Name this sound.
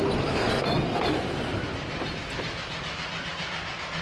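steam locomotive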